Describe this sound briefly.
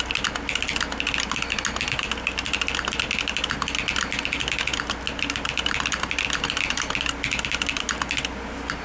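Continuous rapid typing on a KBDFans Odin V1 mechanical keyboard: KNC Keys Green Jacket tactile switches on an FR4 plate with Infinikey Blacklight keycaps, each keystroke a sharp click.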